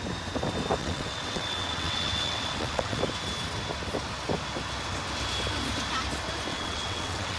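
Low steady rumble of a GE Dash 9 diesel freight locomotive close by, with scattered sharp clicks and a faint steady high tone over it.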